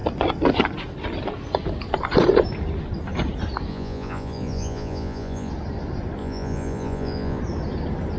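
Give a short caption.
Rustling and clattering as a plastic tackle box of hard fishing lures is handled.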